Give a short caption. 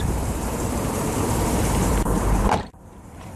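Pickup's 6.0-litre V8 idling, heard up close under the open hood as a steady low rumble.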